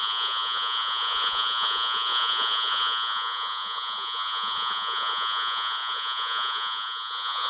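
High-speed dental handpiece with a diamond bur running against the teeth, giving a faint, slightly wavering high whine over a steady hiss. It is smoothing the edges of freshly bonded porcelain veneers into the enamel.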